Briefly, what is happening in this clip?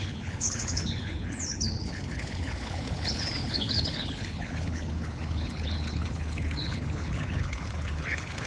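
Waterfowl calling: scattered short, high-pitched falling peeps over a low steady rumble.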